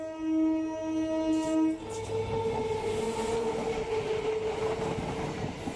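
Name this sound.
train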